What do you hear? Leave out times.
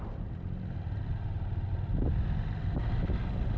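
Honda Hornet 160R's single-cylinder engine running on the move.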